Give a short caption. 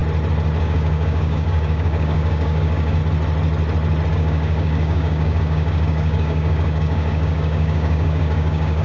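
Heavy diesel engine of a construction machine running steadily at a low, even speed.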